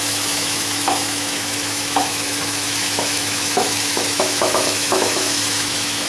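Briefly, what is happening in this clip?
Cooked rice being stirred into tomato masala in a hot non-stick pan: a steady sizzle, with scattered light knocks and scrapes of a plastic spatula against the pan.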